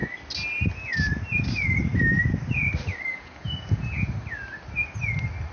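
A bird calling over and over, a series of short chirps that slide downward in pitch, about two a second. Underneath, wind buffets the microphone in low gusts, with a knock about half a second in.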